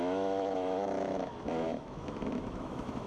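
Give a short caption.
Enduro motorcycle engine heard from on board the bike, running hard and revving up and down through the gears, its pitch rising and falling, with the throttle briefly shut several times.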